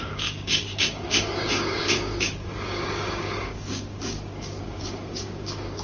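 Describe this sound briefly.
Executive Shaving Claymore razor with a Feather Pro Guard blade cutting stubble on the upper lip.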